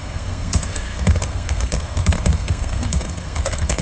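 Computer keyboard keys clicking in quick, uneven runs as a word is typed, starting just under a second in.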